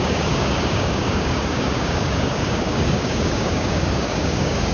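Steady, unbroken rush of a waterfall's falling water, even in level throughout.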